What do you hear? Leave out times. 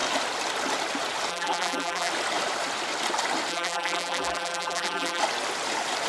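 Fast-flowing stream water running in a steady rush.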